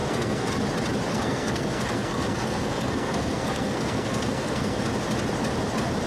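A train running on the rails: a steady noise of wheels rolling, with the clickety-clack of wheels over rail joints.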